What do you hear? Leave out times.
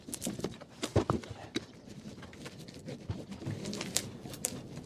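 Hand-held rubber seam roller being pressed and rolled over flashing tape on plastic house wrap.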